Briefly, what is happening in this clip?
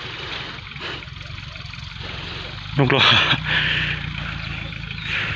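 Farm tractor engine running with a steady low drone.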